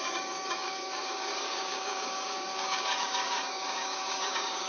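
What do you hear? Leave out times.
Band saw running and cutting through a burl wood blank: a steady whine of motor and blade over the rasp of the cut.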